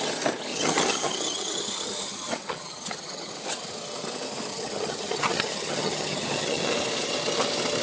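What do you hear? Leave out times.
Electric motor and gear whine of an Axial SCX10 scale RC crawler driving, with its tires rustling through fallen leaves.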